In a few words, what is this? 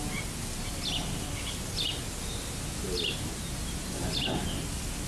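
bird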